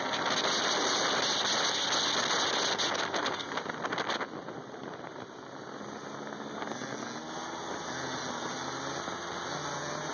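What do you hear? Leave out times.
Small dirt bike engine revving up and down while ridden, its pitch rising and stepping with throttle and gear changes.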